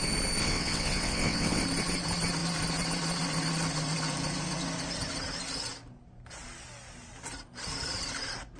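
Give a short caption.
WAP K21 21 V cordless drill-driver with a 10 mm bit boring into steel, its motor running with a steady high whine in bursts.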